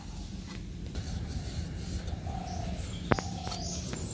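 A dove cooing twice, two short, steady, low notes in the background, with a single sharp click about three seconds in as the steel cake tin is handled.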